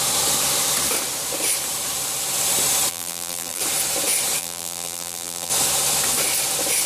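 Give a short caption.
Automatic cap-assembly machine running: a steady mechanical hum with a constant high hiss and fast, irregular clicking and clattering from its pneumatic cylinders and rotary indexing table as the caps are assembled.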